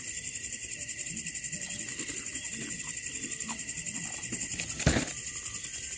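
Crickets trilling at night: a steady, rapidly pulsing high chirr, with a single sharp click about five seconds in.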